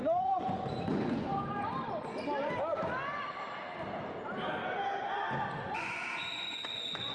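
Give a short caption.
Indoor basketball game: a basketball bouncing on a hardwood court amid shouts from players and spectators, all echoing in a large gym. A few sharp bangs and short high squeaks stand out.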